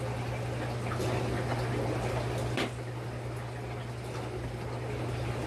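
Aquarium water bubbling and trickling over a steady low hum, with one sharp click a little before halfway through.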